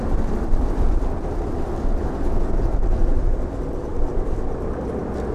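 North American T-28B Trojan's Wright R-1820 Cyclone nine-cylinder radial engine, heard from the ground as the aircraft flies by overhead: a steady low drone.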